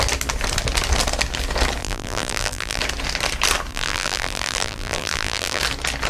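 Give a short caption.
Paper bags being crinkled and crumpled: a continuous dense crackling made of many small sharp crackles.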